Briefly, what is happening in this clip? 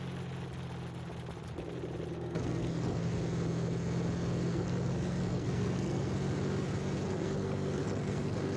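A vehicle engine running at a steady speed, its pitch drifting only slightly, under a constant rushing hiss of wind or road noise. The sound changes abruptly a few times, as at cuts.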